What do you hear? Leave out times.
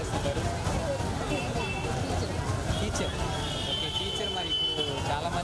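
A woman talking into a microphone, with steady street traffic rumbling behind.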